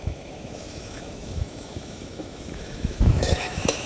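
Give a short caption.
Sliced mushrooms and onion frying in butter in a wok.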